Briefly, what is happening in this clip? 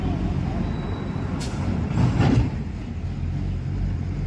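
Road traffic: a steady low engine rumble.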